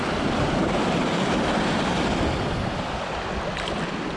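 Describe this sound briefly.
Steady wind buffeting the microphone over lapping sea water.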